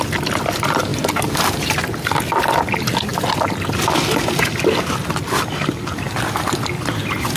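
Dogs eating rice from plastic plates: wet chewing, smacking and lapping in quick, irregular clicks.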